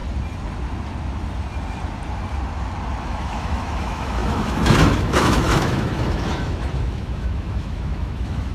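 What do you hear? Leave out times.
Freight train's covered hopper cars rolling past, a steady low rumble.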